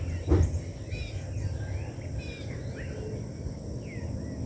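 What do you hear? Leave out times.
Dawn chorus of many birds chirping and calling over one another, with a steady high insect hum underneath.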